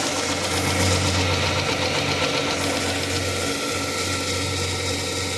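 2006 Dodge Charger engine running steadily, its accessory belt turning, with the A/C switched on. The A/C compressor is seized and its pulley isn't spinning.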